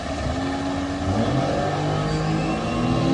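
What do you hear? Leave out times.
Outboard motor of a small open dive boat throttling up as the boat pulls away.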